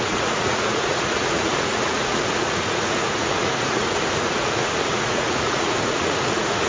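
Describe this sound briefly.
Mountain stream cascading over boulders in a string of small falls.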